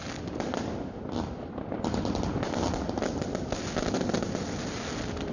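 Fireworks bursting overhead, rockets and aerial shells, in a rapid, irregular run of bangs and crackles. They come thickest a couple of seconds in and thin out toward the end.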